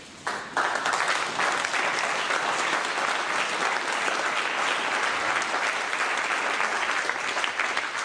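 Audience applauding, starting suddenly under half a second in and going on steadily.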